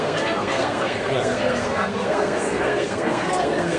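Crowd chatter: many spectators talking at once in an indoor hall, a steady mass of overlapping voices with no single voice standing out.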